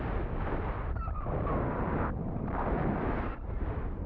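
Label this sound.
wind noise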